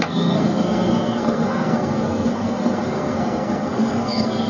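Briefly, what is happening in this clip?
Motor-driven potter's wheel running with a steady hum while wet clay is thrown into a pot by hand.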